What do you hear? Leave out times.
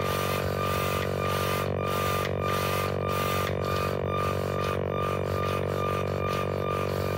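Small electric servo motors of LEGO Mindstorms robots whirring in short repeated bursts as they swing the robot arms, over a steady hum.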